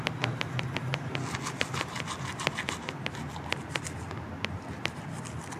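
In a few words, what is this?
clicking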